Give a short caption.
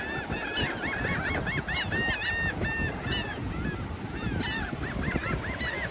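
A crowd of seagulls calling over one another, many short repeated cries overlapping with hardly a break, over a steady low noise.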